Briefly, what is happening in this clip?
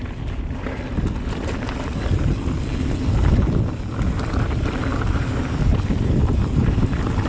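Giant Trance X mountain bike riding fast down a dirt trail: wind rushing over the action camera's microphone, tyres rolling over the ground, and frequent short knocks and rattles as the bike hits bumps.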